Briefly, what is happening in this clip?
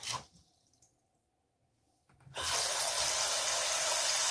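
Mini 12 V DC brushless submersible water pump running at 12 volts in a sink.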